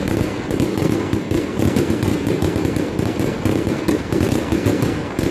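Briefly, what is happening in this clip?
Fireworks display.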